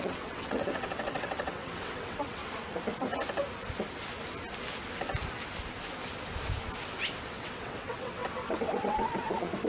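Chickens clucking in a flock, the clucks growing louder and busier near the end, with one drawn-out call just before.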